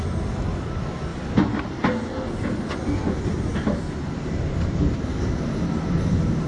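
A few sharp clicks and knocks as the ride's padded over-the-shoulder restraints are handled and unlatched. The two loudest come about a second in, half a second apart, with fainter ones over the next two seconds, all over a steady low rumble.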